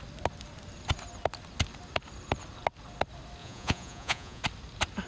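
Wooden pestle pounding fresh red chilies in a wooden mortar: steady dull knocks, about three a second.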